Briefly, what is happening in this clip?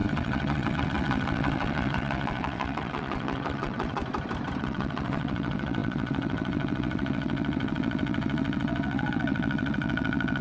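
Several Kubota ZT155 single-cylinder diesel engines on two-wheel power tillers running under load as they haul trailers along a dirt road. Their fast exhaust beats make a rapid, steady chugging.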